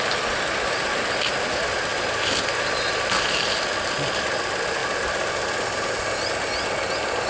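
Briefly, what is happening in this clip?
Scratch-built twin-jet RC boat running on the water with a steady drone and a faint whine. It is short of power.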